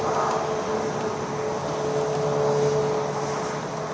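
A distant engine droning steadily, swelling a little and then easing off, over a steady hiss of outdoor noise.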